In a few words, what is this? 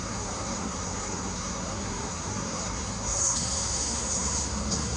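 car interior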